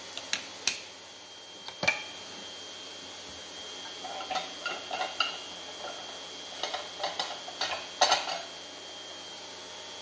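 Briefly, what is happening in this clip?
Small hard clicks and clinks of glass capillary tubes and microhematocrit centrifuge parts being handled on a lab bench while setting up a packed cell volume test: a few separate clicks early.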